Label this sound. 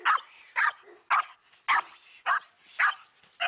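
dog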